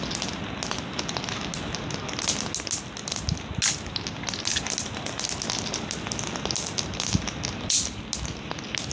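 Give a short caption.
Small campfire of dry twigs crackling with scattered sharp pops, mixed with crunching and rustling of dry leaves and sticks being handled.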